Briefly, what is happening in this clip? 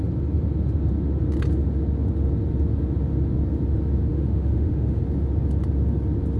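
Airliner jet engines and airflow during the landing approach.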